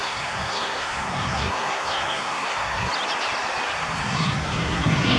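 Outdoor pond ambience: small birds chirping here and there over a steady background hiss. About three and a half seconds in, a low steady hum comes in and grows louder near the end.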